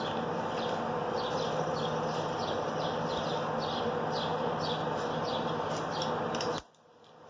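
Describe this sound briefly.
A steady machine drone with a low hum.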